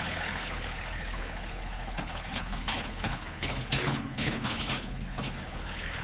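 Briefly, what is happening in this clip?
Compact tractor's engine running steadily as its front loader works.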